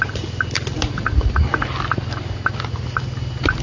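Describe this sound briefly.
Cow grazing close by: irregular crisp snaps and tearing of grass as it crops with its mouth, with chewing in between.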